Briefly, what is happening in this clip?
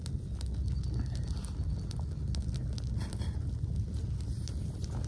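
Small fire of dry grass and tinder crackling, with sharp pops scattered throughout over a steady low rumble.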